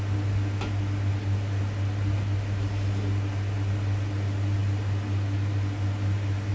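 Steady low electric hum, like a fan motor running, with a steady hiss over it; a single light clack about half a second in.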